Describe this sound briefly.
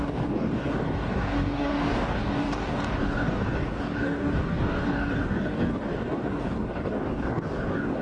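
TGV high-speed trains running in over the points: a steady rumble with a low hum that comes and goes.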